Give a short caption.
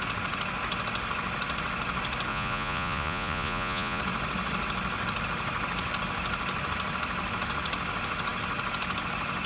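MINI R60 Crossover engine running with the abnormal noise of a deteriorated water pump pulley, whose rubber friction surface has broken away.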